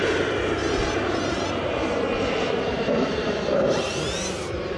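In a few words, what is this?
model aircraft engine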